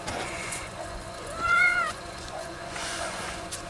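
Domestic cat meowing once, a short call of about half a second near the middle that rises slightly and then falls away.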